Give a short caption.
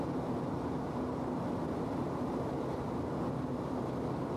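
Steady cabin noise of an Embraer ERJ-145 regional jet in flight: the even rush of airflow and its two rear-mounted turbofan engines, with a steady low hum running through it.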